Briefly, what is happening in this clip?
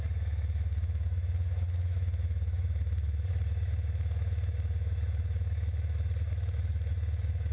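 Yamaha Grizzly 600 ATV's single-cylinder four-stroke engine running steadily at low, even speed while riding along a grassy path.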